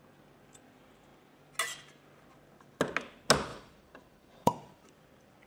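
Half a dozen sharp metallic clicks and knocks, starting about two seconds in, as the red roller guide of a Leister VARIANT T1 welder is worked loose and slid off its steel shaft.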